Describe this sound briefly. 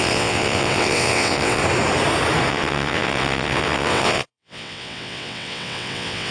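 Steady rush of flowing creek water, an even hiss with no rhythm.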